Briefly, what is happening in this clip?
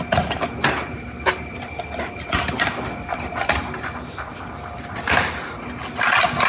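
Old head gasket being pried and peeled off a Subaru Sambar's engine block by hand: scattered small clicks and ticks as it works loose.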